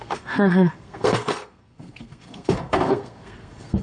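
Hard plastic parts of a ride-on toy car and their cardboard packaging being handled, knocking and clattering together in several separate knocks.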